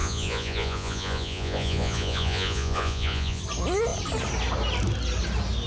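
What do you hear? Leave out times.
A flock of chickens clucking and calling as they crowd in to be fed.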